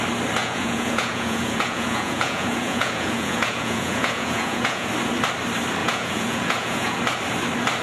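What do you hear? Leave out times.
Paper bag making machine running.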